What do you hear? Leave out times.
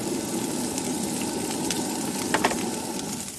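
Cauliflower florets sizzling in a hot, oiled cast-iron skillet on a camp stove, with a few short clunks from the pan.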